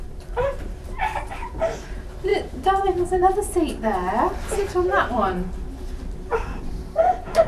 Brussels, Museum of fine arts
Brussels, the elevator at the museum of fine arts.
Bruxelles, l'ascenseur du musée des Beaux-Arts.